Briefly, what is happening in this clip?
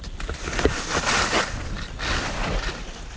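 Wind rushing over a helmet-mounted GoPro's microphone during a ski descent, mixed with skis scraping and hissing over snow. The noise swells and dips irregularly through the run.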